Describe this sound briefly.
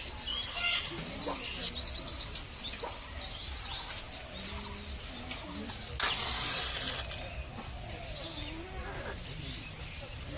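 Chickens clucking with chicks peeping over and over in short, high calls, and a few sharp knocks.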